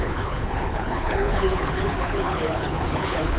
Soundscapes > Urban
In front of a school in Zanzibar City
School break in Zanzibar City. Many schoolchildren are calling out at once, the busy street can be heard, and it is windy. Recorded with an Olympus LS-14.
students, ambience, people, atmos, Africa, city, street, traffic, field-recording, school, cars, atmosphere